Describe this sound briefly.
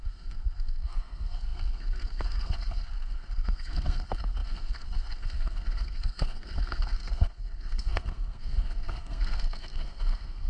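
Downhill mountain bike descending fast over a rocky dirt trail: wind rushing over the camera's microphone as a constant rumble, with tyre noise and frequent sharp knocks and rattles as the bike hits rocks and roots.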